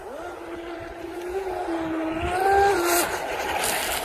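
Radio-controlled mono hull boat's motor whining as it runs fast across the water, its pitch climbing right at the start and again shortly before it drops away a little after three seconds. A low wind rumble runs underneath.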